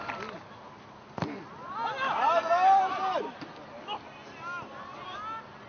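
Voices shouting and calling across a football pitch during open play, loudest in the middle, with one sharp thump just before them.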